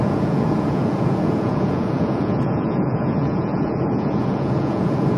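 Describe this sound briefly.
Steady jet-airliner noise: an even rumble with no distinct tone.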